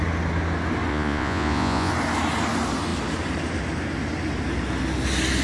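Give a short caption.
City road traffic.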